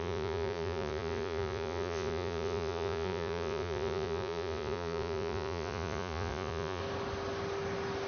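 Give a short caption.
Rubber-tracked 100 hp paddy tractor with a rotary tiller running steadily as it tills a flooded field.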